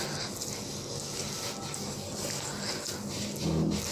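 Hands kneading soft, sticky yeast dough in a glass bowl: faint squishing and pressing with a few light ticks. A brief low sound comes shortly before the end.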